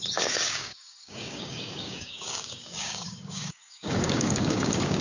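Three short cooking sounds, each cut off by a brief silence. First, a metal ladle stirs dry-roasting chillies and coriander seeds in a clay pot. Then a stone roller grinds spice paste on a grinding stone. Last, hot oil sizzles steadily as a whole goat head deep-fries.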